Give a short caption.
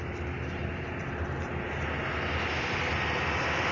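Diesel locomotive engine running with a steady low rumble that slowly grows louder.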